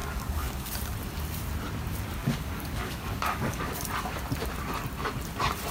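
Hens pecking oatmeal from a wooden trough: irregular taps and clicks of beaks striking the wood, with one louder knock about two and a half seconds in, over a low steady hum.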